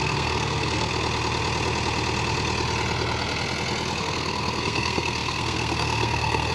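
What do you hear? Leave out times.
Diesel engine of a JCB 3DX backhoe loader running steadily as its backhoe loads soil into a tractor trolley.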